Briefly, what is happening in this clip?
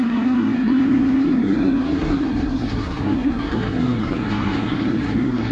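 2019 Husqvarna FC450's single-cylinder four-stroke engine, fitted with an FMF Titanium 4.1 silencer, running hard under race throttle, its revs rising and falling again and again as the rider works the throttle.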